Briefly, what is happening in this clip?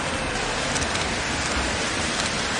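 Steady hiss of swimmers splashing in a race, mixed with the crowd noise of an indoor pool.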